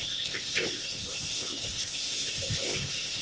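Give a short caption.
A few soft spatula stirs in a pan of Maggi noodles.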